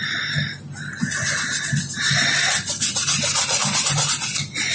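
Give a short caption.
Water brush pen scrubbing back and forth over wet paint on sketchbook paper.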